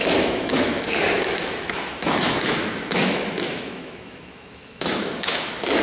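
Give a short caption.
Drill team stomping and clapping in unison on a gym floor, echoing: a few spaced strokes.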